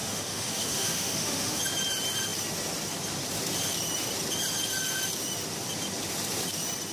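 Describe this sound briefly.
Codimag Viva 340 label printing press running.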